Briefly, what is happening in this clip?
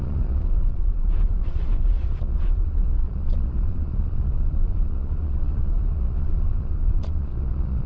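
A car driving, a steady low rumble of engine and road noise, with a few brief faint clicks.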